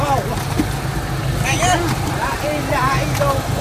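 A boat engine running steadily as a low rumble, with men's voices talking over it.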